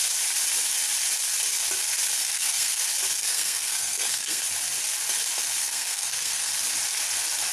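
Chopped onion and ginger-garlic paste, splashed with a little water, sizzling in hot oil in a karahi while a spatula stirs it. The spatula scrapes and knocks against the pan a few times, with one sharp knock a little past four seconds in.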